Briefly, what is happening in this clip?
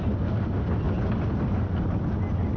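Wind buffeting the microphone over the steady rumble of a small roller coaster car running along its track.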